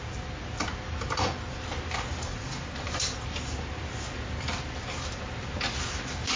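Small clicks and taps of a Torx screwdriver working screws back into a CD recorder's plastic drive and drawer mechanism. A few sharp clicks come at uneven intervals, the loudest about three seconds in and near the end.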